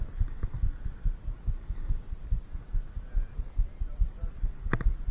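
Low, irregular thumping rumble of a body-worn camera microphone being buffeted, with a single sharp click about four and a half seconds in.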